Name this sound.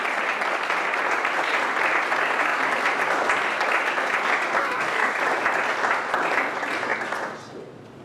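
applause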